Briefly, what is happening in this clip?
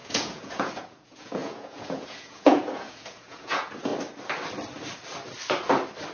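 Cardboard shipping box being opened by hand: packing tape pulled and torn, cardboard flaps rubbing and rustling, with irregular sharp cracks and knocks.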